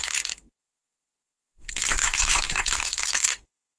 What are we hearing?
Spray Paint Shake
Multiple shaking spray paint can with rattle
spray-can, paint, can, spray, shake, shaking, aerosol, SprayPaint, rattle, spraycan